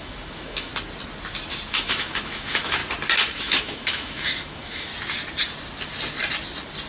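A square sheet of origami paper being folded, unfolded and smoothed flat by hand, making faint crisp rustles and crinkles, loudest a little over two and a half seconds in.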